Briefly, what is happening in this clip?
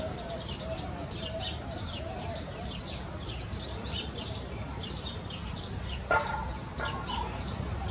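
Birds chirping.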